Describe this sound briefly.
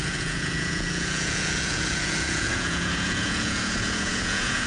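Motorcycle engine running under way, its revs rising and falling again and again with throttle and gear changes, over a steady rush of wind noise.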